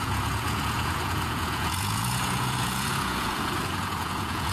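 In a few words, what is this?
engine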